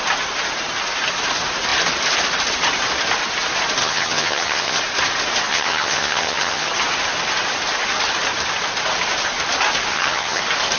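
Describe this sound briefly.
Steady heavy rain falling, with frequent sharp clicks of single drops striking close by.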